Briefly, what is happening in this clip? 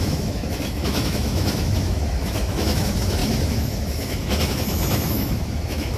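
Freight train of autorack cars rolling past at close range: a steady rumble of steel wheels on rail, with repeated clicks as the wheels cross rail joints and brief high wheel squeals now and then.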